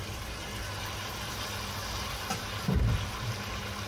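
Raw chicken pieces sizzling in hot oil and fried onions in a pot, a steady hiss over a low hum. A click and then a heavy thump about three seconds in as more chicken drops from the colander into the pot.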